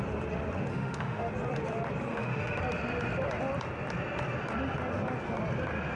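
Overlapping chatter of several men's voices talking at once, with no single clear speaker, over a steady low background rumble.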